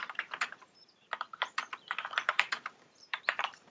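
Typing on a computer keyboard: a quick run of keystroke clicks, a short pause just after half a second in, then a longer, denser run.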